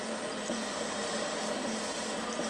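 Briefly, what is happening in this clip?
Milling machine spindle running with a stub drill cutting into a steel clamp blank, a steady machining drone with a few fixed tones.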